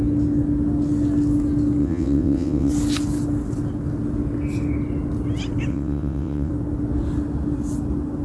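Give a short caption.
Tabby kitten meowing a few times, short high calls, over a steady low hum.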